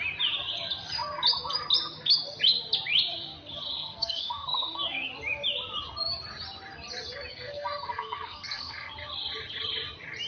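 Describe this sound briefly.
Songbirds chirping together in a dense chorus of short, quickly falling chirps.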